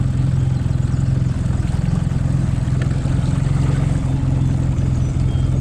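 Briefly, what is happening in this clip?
Mercury outboard motor running steadily, pushing the boat along the river while the motor is still cold.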